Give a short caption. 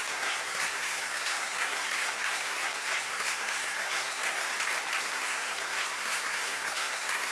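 Audience applauding.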